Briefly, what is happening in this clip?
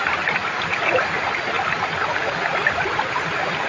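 Shallow rocky stream below a small waterfall: a steady rush of water with many small splashes as it runs over the stones.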